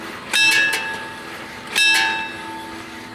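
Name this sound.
crossing bell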